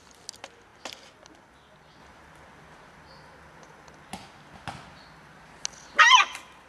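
A single short, high-pitched, wavering animal cry about six seconds in, from a puppy and a cat squaring off over a food box. A few light clicks and taps come before it.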